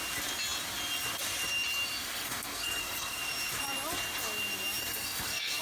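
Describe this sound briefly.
Automatic welded wire mesh machine running, its resistance-welding beam working in a rapid, continuous train of clicks and knocks as the mesh is welded and fed forward.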